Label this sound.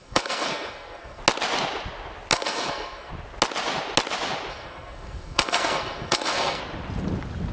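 gunshot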